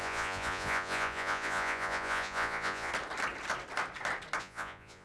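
Audience applauding, a dense run of many hands clapping that dies away near the end.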